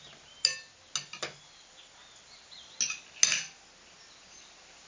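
Steel knife and fork clinking and scraping against a plate while cutting grilled beef. There are several sharp clinks, some with a short ring, in the first second and a half, then a last cluster about three seconds in.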